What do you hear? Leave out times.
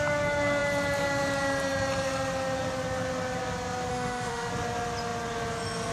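Fire engine's mechanical siren winding down, its pitch falling slowly and steadily.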